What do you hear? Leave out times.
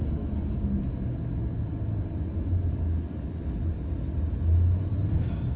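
Cabin noise on the upper deck of a Wright StreetDeck Electroliner battery-electric double-decker bus on the move: a steady low rumble from the road and running gear, with a faint steady high whine.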